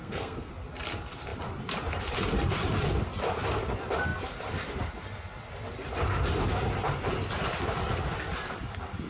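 Excavator tearing down a wood-framed house: timber cracking and splintering and debris crashing down over the machine's engine, with two heavier crashes about two and five and a half seconds in.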